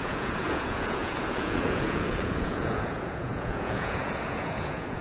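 Ocean surf surging and breaking against a rock ledge, a steady wash of white water, with wind buffeting the microphone.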